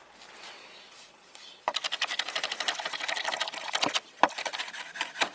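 Kitchen knife chopping rosemary on a wooden cutting board: a fast, even run of taps, about ten a second, starting about one and a half seconds in, then a few single knocks of the blade on the board near the end.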